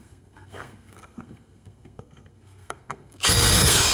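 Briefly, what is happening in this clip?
Cordless drill-driver driving screws into the back of an ash bench's crest rail: several short runs of the motor.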